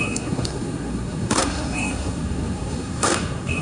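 Two camera shutter releases, about one and a half seconds in and again about a second and a half later, each followed shortly by a faint short high beep.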